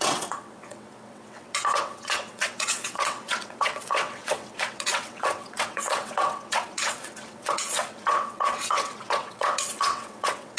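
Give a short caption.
Wooden pestle pounding in a clay mortar, with a spoon turning the mix between strokes.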